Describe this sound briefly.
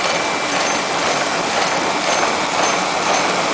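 Multi-former wire and strip forming machine running, a steady dense mechanical clatter of rapid, regular strokes as it forms small copper parts.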